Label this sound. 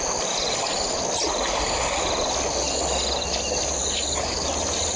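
insects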